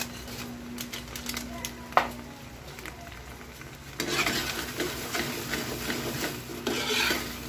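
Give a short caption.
Metal spoon stirring and scraping a thick sauce in a nonstick frying pan.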